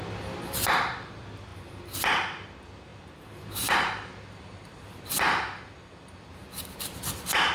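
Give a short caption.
Broad kitchen knife slicing a raw sweet potato into thin rounds on a wooden cutting board.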